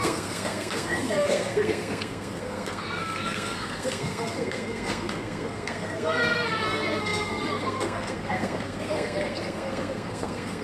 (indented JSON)
{
  "title": "shop, crying, Lasnamae, Tallinn",
  "date": "2011-04-18 08:17:00",
  "description": "shop, cash register, crying, Lasnamae",
  "latitude": "59.44",
  "longitude": "24.87",
  "altitude": "45",
  "timezone": "Europe/Tallinn"
}